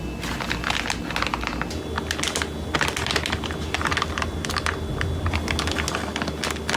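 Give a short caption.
Dry gim (laver seaweed) sheets and clear plastic wrap crackling and crinkling as they are handled, in irregular runs of quick, sharp clicks.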